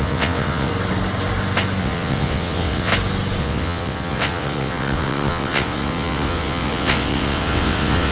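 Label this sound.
lawn mower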